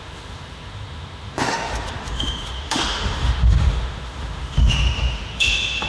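Badminton rally: several sharp, echoing racket strikes on the shuttlecock, mixed with the short squeaks of court shoes and heavy footfalls on a wooden hall floor.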